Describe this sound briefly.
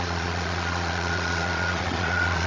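Concrete mixer trucks' diesel engines running with a steady low drone, a thin high-pitched whine held over it.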